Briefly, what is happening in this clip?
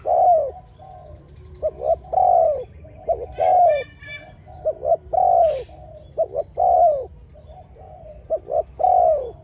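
Spotted dove cooing.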